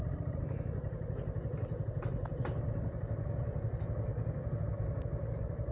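Sport motorcycle engine running steadily at low speed, a dense low rumble, with a few short clicks about two seconds in.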